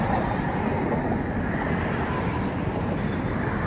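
Steady road-traffic noise, an even rumble with no distinct events.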